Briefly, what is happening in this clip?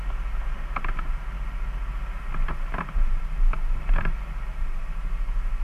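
Jeep engine running low and steady as it crawls over rough off-road ground, with scattered creaks and knocks from the body and suspension.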